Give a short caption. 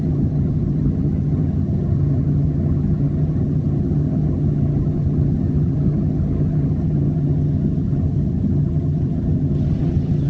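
Boeing 737-500 on its takeoff roll heard from inside the cabin: the CFM56-3 engines at takeoff thrust and the wheels on the runway make a loud, steady low rumble.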